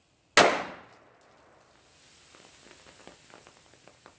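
A lump of sodium metal, about 7 grams, exploding in a bowl of water: one sharp, loud bang about half a second in, as hydrogen from the runaway reaction blows the water apart. Then a hiss with scattered pops and crackles as the thrown sodium burns.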